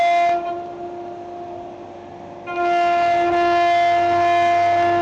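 CNC router spindle carving grooves into an MDF door panel: a steady high whine with the hiss of the bit cutting. The cutting noise drops away for about two seconds just after the start, leaving the whine, then comes back loud.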